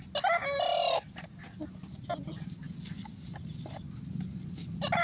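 A chicken calls twice, each call about a second long, once about half a second in and again near the end. Faint knocks of a hoe digging into soil lie underneath.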